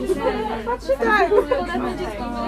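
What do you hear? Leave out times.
Several people talking at once in a room, a mix of overlapping voices.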